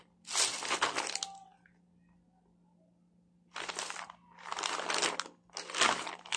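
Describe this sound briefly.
Thin plastic shopping bags and plastic product packaging crinkling and rustling in irregular bursts as items are rummaged out and handled, with short silent gaps between.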